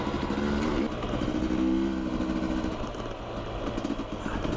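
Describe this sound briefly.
2021 Husqvarna TE250i dirt bike's fuel-injected two-stroke single-cylinder engine running under load while being ridden, its revs rising and falling again and again.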